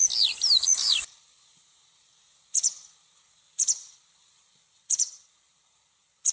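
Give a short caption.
Birds chirping and singing. First come fast runs of short high chirps.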